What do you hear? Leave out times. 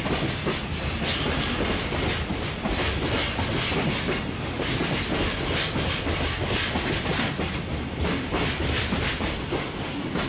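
Container wagons of a long freight train rolling past, their wheels clattering steadily over the rail joints.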